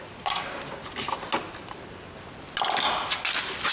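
Sharp clicks and clatter of a plastic lawnmower wheel and metal hand tools being handled: a few single knocks, then a burst of rattling near the end.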